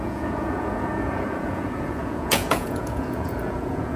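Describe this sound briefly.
Cheap ceiling fan running and shaking itself apart: a steady motor hum broken by repeated sharp cracks and clatters as its blades and parts break away.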